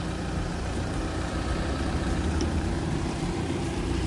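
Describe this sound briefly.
Ford Transit minibus engine idling steadily at the kerb.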